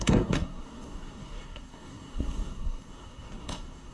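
An interior door being handled: a quick run of knocks and clicks in the first half-second, then a couple of soft low thumps and one more click near the end.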